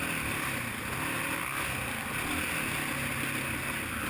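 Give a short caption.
Racing quad (ATV) engine running hard over rough ground, its pitch rising and falling as the throttle opens and closes and the gears change.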